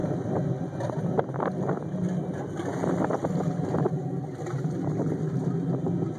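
Inboard 351 V8 of a Carver Drifter cabin cruiser idling steadily with a low, even rumble, running again on its stock breaker-points ignition. A few light knocks come in the first half, with some wind on the microphone.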